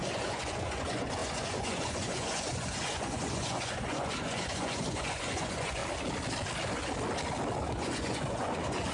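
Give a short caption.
Motorcycle riding steadily at road speed: the engine's running is mixed with a loud, even rush of wind over the microphone.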